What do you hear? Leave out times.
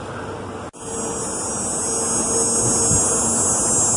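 Cicadas buzzing in the trees.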